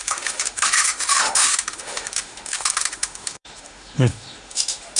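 Rustling, squelching clicks and light clinks of a stainless-steel bowl as a raw whole chicken is stuffed with coriander and mint and handled in the bowl. About four seconds in comes one short falling low sound.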